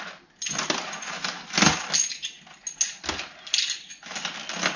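Steel bucket tappets from a Yamaha R1 engine clinking against each other and the cylinder head as they are handled and set into their bores: a series of light metallic clicks, several with a short high ring.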